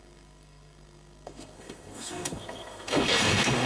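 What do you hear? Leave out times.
A faint steady hum.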